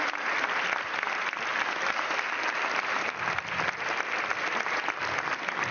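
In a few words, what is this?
applause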